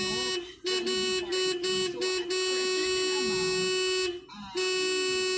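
Vehicle horn blaring in traffic, held long on one steady note. It breaks off briefly about half a second in, gives a few quick toots between one and two and a half seconds, then holds again, with one more short break near four and a half seconds.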